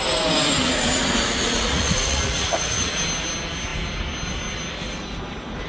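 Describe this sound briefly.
Electric ducted fan of a Freewing A-4 Skyhawk 80mm EDF model jet whining as the jet flies past overhead.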